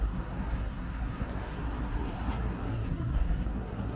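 Road traffic passing: a steady rumble of cars and heavier vehicles.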